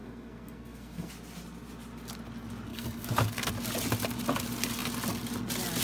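Crinkling and crackling of a plastic bag of frozen golden pompano being pushed and handled, starting about halfway, with sharper cracks about three seconds in and near the end. A steady low hum runs underneath.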